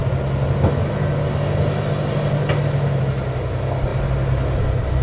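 Distant diesel engine of a loaded Mitsubishi Fuso Super Great logging truck, heard as a steady low hum as it heads down a steep dirt-road descent.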